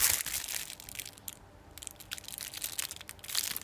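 Clear plastic bag crinkling around a laptop cooling fan as the fan is handled and turned over, in several irregular bursts, loudest at the start.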